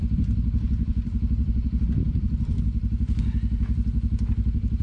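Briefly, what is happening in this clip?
Side-by-side UTV engine running steadily while it drags a heavy steel manger panel along the ground, the metal scraping and clattering over the dirt.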